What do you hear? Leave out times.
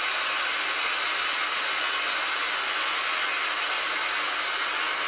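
Southern Railway S15 class 4-6-0 steam locomotive hissing steadily as steam escapes from its open cylinder drain cocks and from the top of the boiler: one unbroken hiss at an even level, with no exhaust beats.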